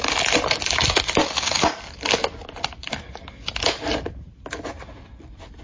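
Clear plastic wrap being peeled off a plastic deli cup and crinkled by hand: a quick run of crackles and snaps that dies down to a few faint ticks for the last couple of seconds.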